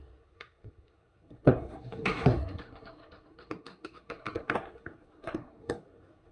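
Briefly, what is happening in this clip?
Scattered small clicks, scrapes and knocks of an Einhell battery pack's plastic casing being fitted together and screwed shut with a hand screwdriver.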